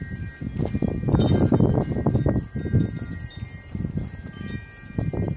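Wind chimes ringing, several steady overlapping tones, over a louder low rumble that rises and falls.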